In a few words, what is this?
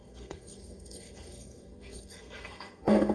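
spoon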